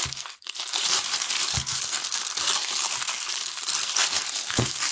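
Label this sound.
plastic wrap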